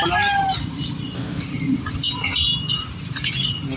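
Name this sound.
insects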